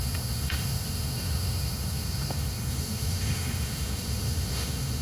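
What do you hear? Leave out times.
Steady high hiss of compressed air slowly bleeding out of an FX Wildcat MK3 PCP air rifle's reservoir through its loosened pressure gauge, as the gun is degassed.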